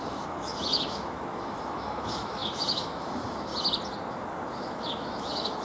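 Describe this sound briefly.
Birds chirping: short, sharp calls repeated throughout, over a steady background hiss.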